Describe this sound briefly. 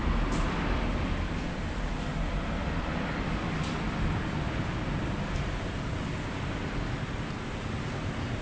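Steady low rumble of wind buffeting the action camera's microphone, with a few faint clicks scattered through it.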